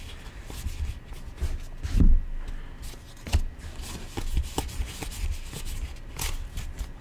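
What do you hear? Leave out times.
2019 Topps Allen and Ginter baseball cards being flipped through by hand, the cards sliding and clicking against one another.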